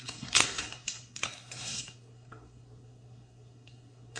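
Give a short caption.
A tea bag packet being handled and torn open.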